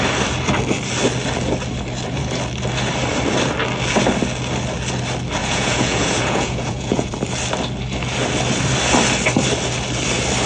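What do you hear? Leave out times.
Wet, soapy sponge being squeezed and worked, the suds crackling and squelching with small pops.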